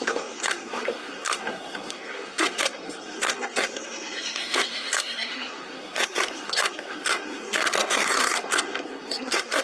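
Camera shutters clicking at irregular intervals, single shots mixed with quick bursts of several clicks, the bursts bunched toward the end.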